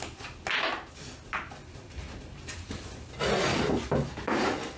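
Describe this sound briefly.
A woodworking machine runs with a steady hum.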